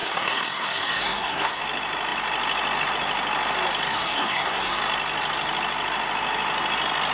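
Farm tractor's diesel engine running loud and steady under load as it pulls down a brick wall.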